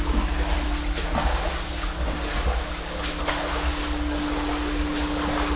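Churning, splashing water from a swimmer stroking against the current of a small swim spa, over a steady low hum from the pump that drives the current.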